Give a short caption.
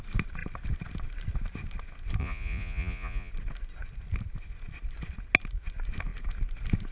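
Mountain bike descending a rocky trail, heard from a camera strapped to the rider's chest: a continuous low rumble of tyres over stones, with frequent knocks and rattles as the bike hits rocks.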